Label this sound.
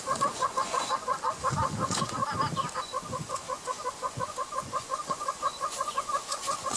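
animal call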